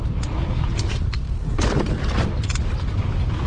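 Wind buffeting the action camera's microphone as a full-suspension mountain bike rolls down a dirt trail, a steady low rumble. Irregular sharp clicks and knocks run through it as the bike rattles over the ground.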